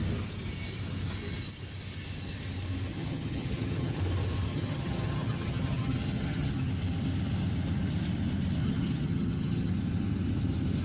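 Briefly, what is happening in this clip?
Loaded iron ore train rolling by on steel rails: a steady rumble of the heavy hopper cars.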